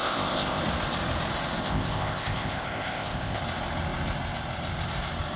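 John Deere 6930 tractor's six-cylinder diesel engine idling steadily.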